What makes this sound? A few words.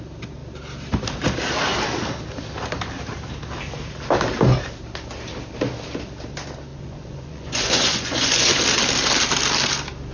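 tissue paper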